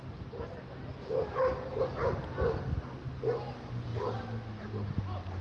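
Dogs barking repeatedly, short barks coming in quick runs with brief pauses, over a steady low hum.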